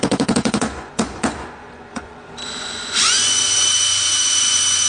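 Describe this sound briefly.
Handheld power drill boring holes through thin sheet aluminum. It runs in four long bursts separated by short pauses, each spinning up with a rising whine. Before the drilling, a run of sharp taps comes faster and faster.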